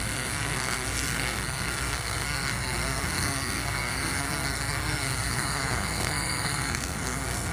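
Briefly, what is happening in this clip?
MIG (wire-feed) welding arc running a bead.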